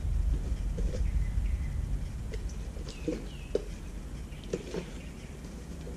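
Microfiber cloth with rubbing alcohol being handled and wiped over a motorcycle's glossy painted tank panel, giving scattered soft taps and a few faint squeaks over a low steady hum. The panel is being cleaned of wax and debris before protective film goes on.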